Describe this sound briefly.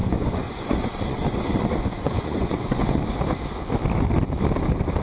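Kubota M6040SU diesel tractor running steadily as it pulls a round straw baler, with heavy wind buffeting on the microphone.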